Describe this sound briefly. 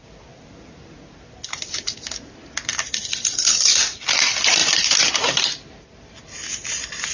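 Plastic wrapping being peeled and torn off product packaging.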